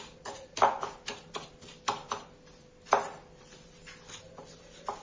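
Hand wire whisk tapping and scraping against the bowl while lightly mixing a thick, dry blend of softened butter, brown sugar and flour: irregular clicks, a few louder knocks around the middle.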